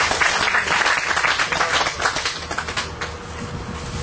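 Audience applauding, many hands clapping at once, the clapping thinning out and getting quieter toward the end.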